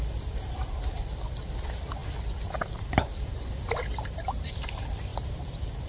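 Steady high insect trilling at two pitches over a low rumble, with a few faint clicks, the sharpest about three seconds in.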